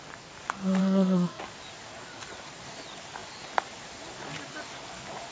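Insects shrilling in a steady, high-pitched drone. A brief human voice sounds about half a second in, and a few faint clicks are scattered through it.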